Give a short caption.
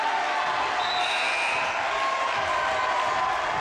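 A basketball dribbled on a hardwood gym floor during live play, among the many overlapping voices of spectators and players.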